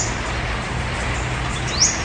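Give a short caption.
Small birds chirping.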